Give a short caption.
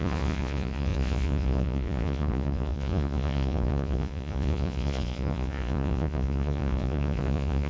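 Steady wind noise buffeting the microphone, a dense rumble heaviest in the bass.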